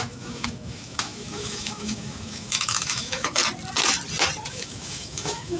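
Plastic bubble wrap being cut with scissors and pulled off a box: scattered crackles and snips, thickest in the middle and loudest a little after three and a half seconds in.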